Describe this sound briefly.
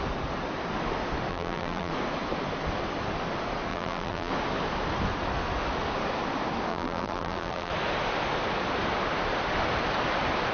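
A mountain stream rushing over boulders.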